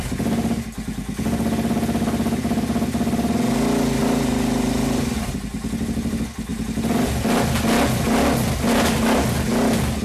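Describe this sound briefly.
Suzuki DR-Z400SM single-cylinder four-stroke engine running through its stainless FMF PowerBomb header, idling with repeated throttle blips that raise and drop the revs. It is a test run of the freshly refitted exhaust.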